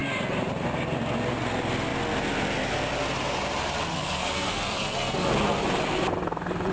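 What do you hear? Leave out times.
Turbocharged World Rally Cars, among them a Subaru Impreza WRC, passing one after another at racing speed on a tarmac stage, engines pulling hard and changing pitch in steps through gear changes. Several cars go by, each pass swelling loud for a moment.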